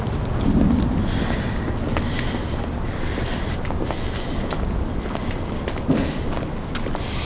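Footsteps on pavement, irregular, over a steady low rumble of city traffic.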